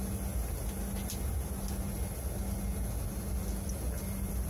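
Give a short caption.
Jet airliner's cabin noise while taxiing: a steady low rumble of the engines with a thin, high, steady whine.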